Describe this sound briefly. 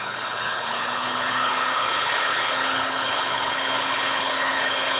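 Heat gun on its lowest setting clicking on.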